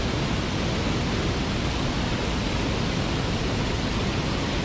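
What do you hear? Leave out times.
Waterfall: a steady, even rush of falling water, with no change throughout.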